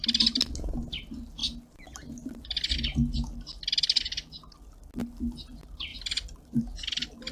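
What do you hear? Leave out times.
Small birds at a feeder chirping and calling: a steady run of short, sharp chirps.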